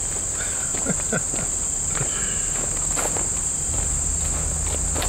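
Steady high-pitched insect chorus from the surrounding grass, with a few faint footsteps through grass.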